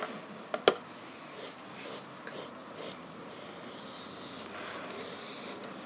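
Surform rasp scraping a clay form to clean up its surface and sharpen an edge: faint scratchy strokes, short at first and then longer and steadier, with a couple of light clicks about half a second in.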